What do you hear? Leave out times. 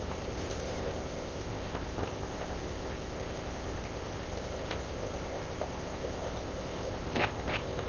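Aquarium filter running: water trickling and splashing into the tank over a steady low hum. A few sharp clicks.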